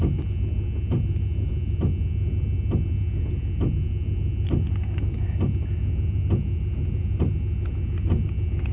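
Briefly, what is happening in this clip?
Small metallic clicks and ticks of a screwdriver driving the screws back into a brass CCL spring-latch cabinet lock, the lock being reassembled after rekeying. All of it sits over a steady low rumble.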